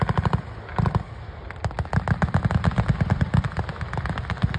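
Machine guns firing blanks in rapid bursts, about ten shots a second: a few short bursts, then a longer burst of nearly two seconds.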